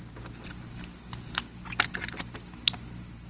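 Light, irregular clicks and soft plastic rustling as trading cards in plastic sleeves and a rigid top loader are handled, over a faint low hum.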